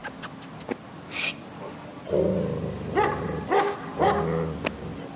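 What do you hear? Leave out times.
A dog whining.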